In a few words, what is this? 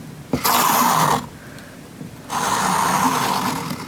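palette knife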